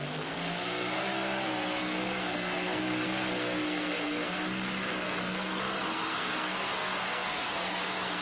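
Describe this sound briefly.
Modified pulling tractor with two supercharged engines at full throttle, hauling the pulling sled.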